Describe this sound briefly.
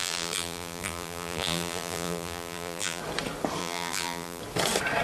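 Close-miked mouth sounds of eating saucy chicken wings: wet lip smacks and finger-sucking pops.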